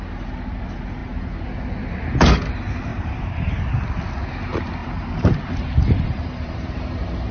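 A 2019 Subaru Crosstrek's rear hatch shut with one loud slam about two and a half seconds in. A few softer knocks and clicks follow later as the rear side door is opened.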